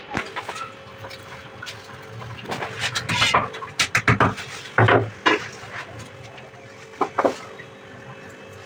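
A hammer tapping into the plastered wall: a quick run of sharp knocks about three and a half seconds in, a few more just after, then two lighter taps near the end. The taps drive wall plugs into freshly drilled holes for mounting the purifier.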